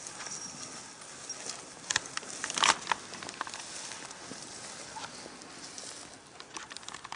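Footsteps and clothing brushing through tall grass and bushes, with crackles and clicks of stems and twigs; a louder cluster of crackles comes about two and a half seconds in, and a few quieter ones near the end.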